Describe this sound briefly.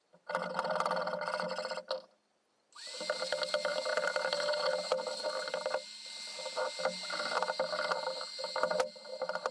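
Shop vacuum running with a steady high whine as its hose is held to the metal wrench handle.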